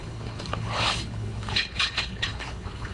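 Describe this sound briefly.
Close-miked mouth sounds of a person eating fettuccine Alfredo: chewing and wet smacking.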